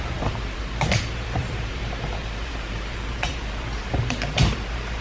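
About half a dozen sharp clicks and light taps at irregular intervals, two close together about a second in and a cluster near the end, over a steady low hum.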